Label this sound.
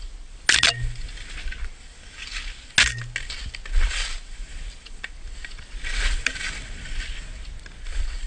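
skis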